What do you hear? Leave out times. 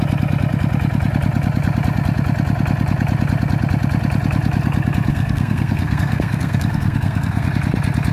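Kubota RT120 two-wheel walking tractor's single-cylinder diesel engine running steadily with an even, rapid beat.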